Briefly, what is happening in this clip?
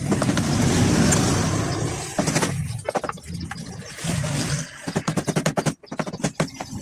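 Cordless drill-driver driving screws in about five short runs of the motor. Several runs end in a quick rattle of clicks, the clutch slipping as each screw seats.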